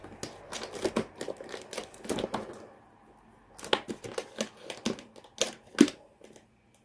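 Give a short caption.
Packaging being handled close to the microphone, crinkling and crackling in irregular bursts with a few short pauses.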